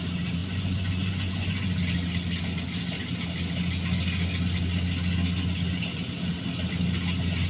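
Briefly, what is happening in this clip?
Kubota rice combine harvester working in the field: its diesel engine runs with a steady hum under the rattle of its harvesting machinery.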